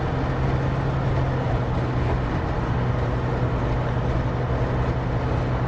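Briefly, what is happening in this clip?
Car cabin noise while driving at highway speed: a steady low drone of engine and tyres with a faint hum.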